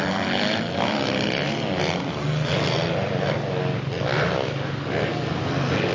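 Several motocross bikes racing on the track, their engines revving up and down continuously.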